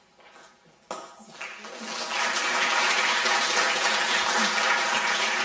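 Audience applauding: the clapping starts about half a second in, grows over the next second and then holds steady.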